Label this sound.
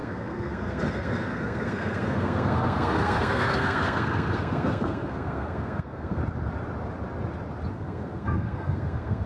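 jet engine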